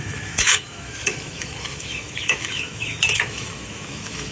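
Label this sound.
spoon stirring pot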